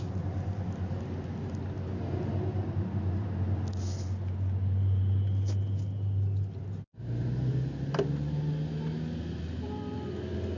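A motor vehicle engine running with a steady low hum. About seven seconds in, the sound drops out briefly, then the hum comes back rising slightly in pitch.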